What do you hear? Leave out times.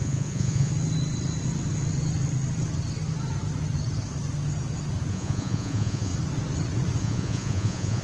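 Steady low rumble of motor traffic, with a steady high-pitched hiss above it.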